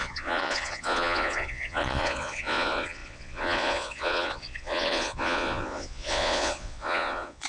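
Hot drink glugging faintly as it is poured from a stainless steel vacuum flask into the flask's cup lid, about two gurgling pulses a second, cutting off just before the end.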